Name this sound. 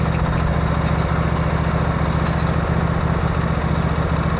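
riding mower engine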